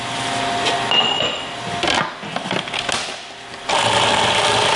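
A few sharp clicks and knocks from the food processor being handled. About three and a half seconds in, its motor starts and runs steadily, chopping basil with walnuts and garlic into pesto.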